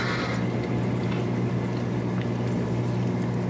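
Aquarium filter water trickling steadily, with a low steady hum underneath.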